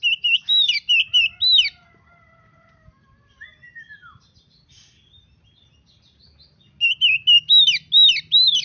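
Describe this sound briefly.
Oriental magpie-robin (kacer) singing.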